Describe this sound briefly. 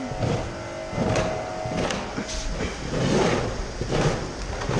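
Steady mechanical hum with a held tone.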